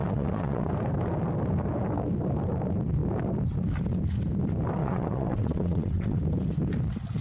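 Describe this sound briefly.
Wind buffeting the microphone: a loud, steady, low rumble that comes in suddenly and holds.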